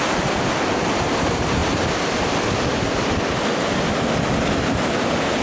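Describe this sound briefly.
Sea waves breaking and washing against a rocky shore in a continuous surf noise, with wind buffeting the microphone.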